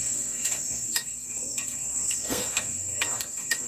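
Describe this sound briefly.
Crickets calling steadily with a high continuous trill, with a few sharp clinks of a metal spoon against a ceramic bowl.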